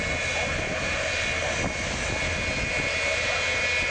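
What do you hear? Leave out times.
Jet engine of a jet-powered semi truck running steadily: a high, even whine over a loud rushing noise, with no rise or fall in pitch.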